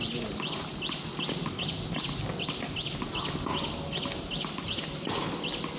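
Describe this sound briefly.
Tennis balls struck by racquets in a rally.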